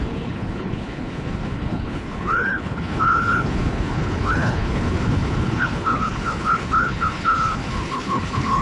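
Surf washing on a beach with wind on the microphone, and someone whistling a tune over it. The whistling is two upward-sliding notes about two and a half and four and a half seconds in, then a run of short notes to the end.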